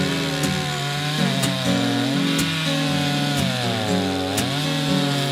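Two-stroke Stihl chainsaw cutting through a reclaimed chestnut log, its engine pitch dipping and recovering as the chain bogs and frees in the wood.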